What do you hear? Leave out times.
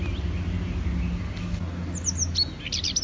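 Small birds chirping and singing over a low background rumble. The sound drops out abruptly several times.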